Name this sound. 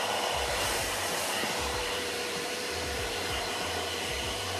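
hair dryer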